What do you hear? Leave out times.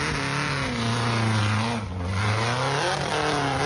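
Engine of a two-wheel-drive tube-frame off-road buggy revving hard under load on a steep dirt hill climb, its pitch rising and falling again and again as the throttle is worked.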